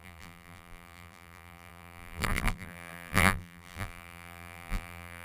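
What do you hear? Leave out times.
Mountain bike descending a dirt singletrack, heard through the bike rider's action camera: a low rumble of tyres and wind on the microphone, with a steady run of knocks and rattles from the bike over roots and stones.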